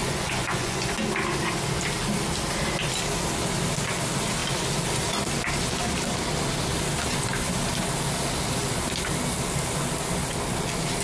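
Hot oil sizzling steadily in a shallow frying pan as breadcrumb-coated bread pieces fry, with scattered sharp crackles and ticks.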